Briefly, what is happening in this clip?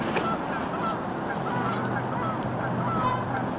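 A flock of birds calling: many short, overlapping calls over steady outdoor background.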